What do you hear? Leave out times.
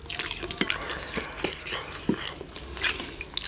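Eating at a table: noodles slurped and chewed, with forks and spoons clicking and scraping on plates.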